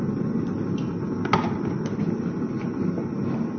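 Steady low rumble of a gas stove burner heating a pot of cooking oil, with a couple of faint clicks near the middle.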